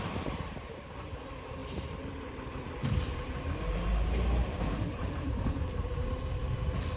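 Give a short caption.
Iveco side-loader garbage truck working along the kerb.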